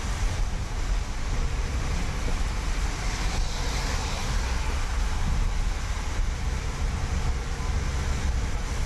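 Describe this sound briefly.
Steady road noise inside a taxi's cabin on a rain-soaked road: tyres hissing through standing water, rain and spray on the car and a low engine rumble, with two brief louder hisses of spray.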